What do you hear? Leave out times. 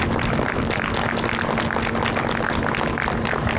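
Audience applauding.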